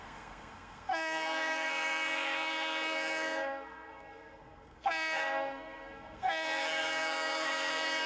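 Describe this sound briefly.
Norfolk Southern locomotive's multi-chime air horn blowing for a grade crossing: a run of long blasts with a couple of short ones between them. Between blasts, the rumble of the approaching train swells.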